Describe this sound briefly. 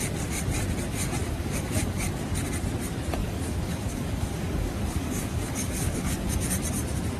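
Faber-Castell graphite pencil sketching on paper: faint, soft scratching of short strokes going on and off.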